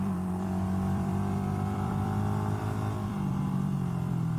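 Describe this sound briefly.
Honda XLR250R's single-cylinder four-stroke engine running under way.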